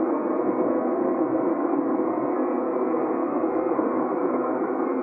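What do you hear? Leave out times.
Steady static hiss from a Yaesu FT-450D transceiver's speaker, receiving on 27.555 MHz upper sideband in the 11 m band. The hiss is dull, with the top cut off by the receiver's narrow audio passband.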